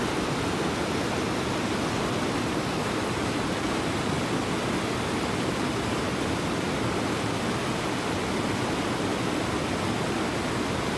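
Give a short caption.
A low steady hum with a few scattered sharp clicks.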